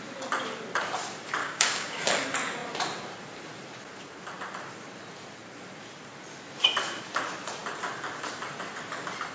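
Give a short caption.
Table tennis ball clicking off the bats and the table in short rallies.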